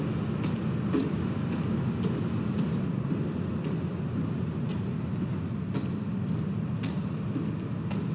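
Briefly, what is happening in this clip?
Steady low rumbling noise heard while walking through a concrete pedestrian tunnel, with a few sharp clicks at irregular intervals.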